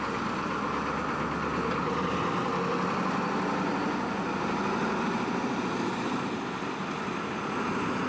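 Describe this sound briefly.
The engine of a 1987 Ford C-Series garbage truck running steadily as the truck moves off.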